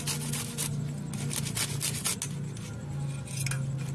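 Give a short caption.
Cauliflower being grated by hand on a grater.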